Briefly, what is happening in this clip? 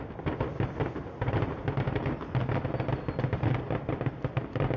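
Fireworks display.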